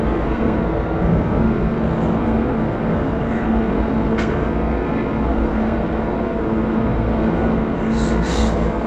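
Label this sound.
hand tools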